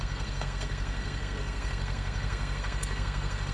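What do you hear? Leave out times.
Diesel engine of a Thaco truck heavily loaded with acacia logs, running steadily as the truck moves slowly over cut brush.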